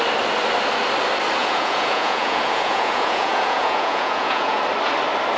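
Subway train pulling out of an underground station: a steady, loud rush of wheels and motors on the rails.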